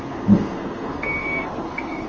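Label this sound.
reversing alarm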